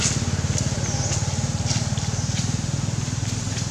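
A motor engine running steadily with a low, fast-pulsing throb.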